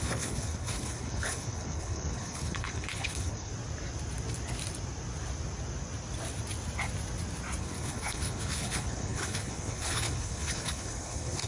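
Yorkshire terrier nosing and scrabbling around a woodpile, its paws rustling dry leaves and twigs in scattered small clicks, with one sharper snap about two and a half seconds in.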